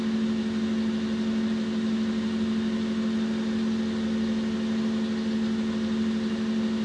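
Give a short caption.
Boxford centre lathe running at speed with a steady hum while a cloth polishes the spinning workpiece.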